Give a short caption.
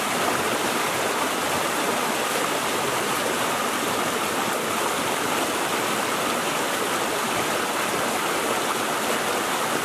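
Shallow rocky stream rushing and splashing over boulders in small cascades.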